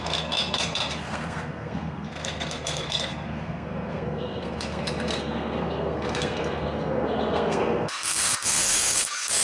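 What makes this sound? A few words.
drill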